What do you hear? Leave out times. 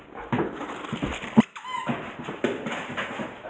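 Dog greeting excitedly, with claws scrabbling and clicking on a tile floor and brief whines.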